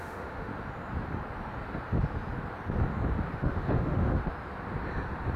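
Wind buffeting a body-worn action camera's microphone high up on an open structure, an uneven rumble with gusts, mixed with knocks from climbing on the steel ladder and scaffolding.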